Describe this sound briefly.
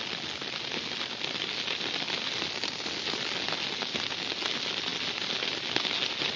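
Steady rain falling: an even hiss with a dense crackle of individual drops.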